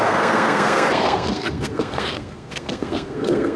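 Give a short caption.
Steady road traffic noise, loud and even.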